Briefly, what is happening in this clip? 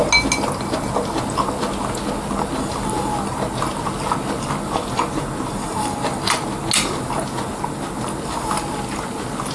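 Someone eating soup from a porcelain bowl with chopsticks: scattered clicks of the chopsticks against the bowl and quiet chewing.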